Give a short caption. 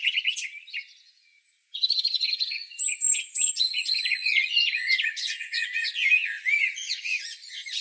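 Several songbirds singing and calling at once: overlapping high chirps and rapid trills that go on almost without a break.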